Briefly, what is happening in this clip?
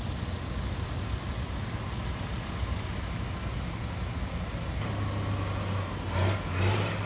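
Several vintage tractor engines running at low speed as a line of tractors drives slowly past one after another, a steady low chugging rumble.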